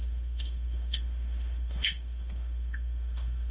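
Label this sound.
tobacco pipe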